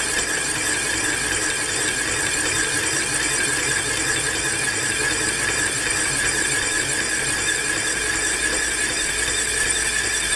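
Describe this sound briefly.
Boring head cutting the hole in a thin steel electrical box cover with a steady high-pitched squeal, the quill fed by hand through an interrupted cut.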